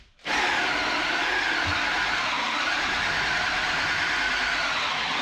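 Power drill turning a two-and-a-half-inch hole saw, cutting the flush-button hole through the toilet boxing's front panel. It starts suddenly about half a second in and runs steadily under load.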